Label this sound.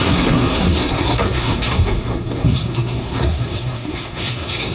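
elevator door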